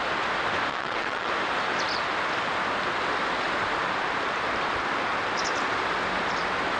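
Steady rush of a swollen, fast-flowing river. A few brief high bird chirps come about two seconds in and again near the end.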